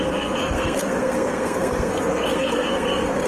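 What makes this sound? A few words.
insect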